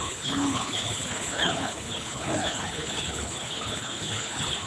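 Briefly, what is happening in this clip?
Outdoor ambience with birds chirping.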